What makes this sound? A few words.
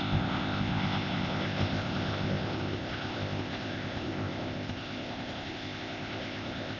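tractor engine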